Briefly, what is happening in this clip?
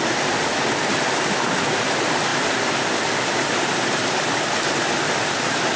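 Steady rushing of a spring-fed mountain stream spilling over a small cascade.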